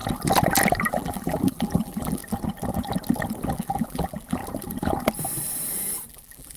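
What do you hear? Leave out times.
Scuba diver breathing underwater through a regulator.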